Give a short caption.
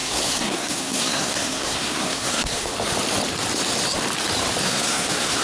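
Dry peeled tree bark and wood scraps rustling and crackling as they are gathered by hand and thrown onto a pile.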